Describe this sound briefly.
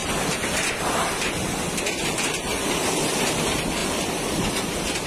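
Typhoon-force wind and heavy driving rain: a loud, steady, dense rushing noise with slight swells and dips.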